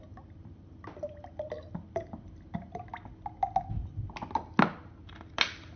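Olive oil glugging as it pours from a bottle into a small glass cruet, a run of short gurgling blips. Near the end, a few sharp knocks as bottles are set down and picked up on the tiled counter.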